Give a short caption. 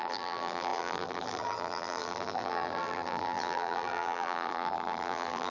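Basketball being dribbled and bouncing on a hardwood court, short knocks scattered throughout, over the steady talk of a crowd echoing in a large gym.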